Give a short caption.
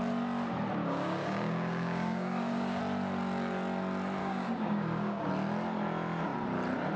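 Plumbing van's engine revving hard through a burnout, its rear tyres spinning and smoking against the track. The revs sag and climb back several times.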